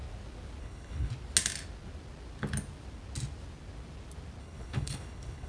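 A handful of faint, sharp metallic clicks as steel tweezers pick pins out of the Assa Twin 5700 lock cylinder, with a soft thump just before the sharpest click about one and a half seconds in.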